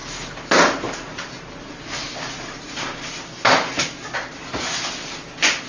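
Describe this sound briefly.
Kitchen handling sounds.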